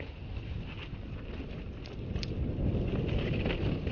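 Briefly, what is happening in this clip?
Mountain bike descending a rocky trail, heard from a helmet-mounted camera: a continuous rumble of wind buffeting the microphone and tyres rolling over rock, with scattered sharp knocks and rattles from the bike.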